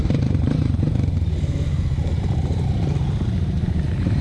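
Off-road motorcycle engine running steadily at low revs, heard close up from the rider's helmet camera.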